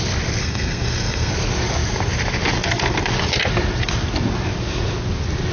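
Light clicks and taps of metal jar lids being handled on a metal tray while powdered chemicals are set out, over a faint steady hum; the clicks come around three seconds in, the sharpest about half a second later.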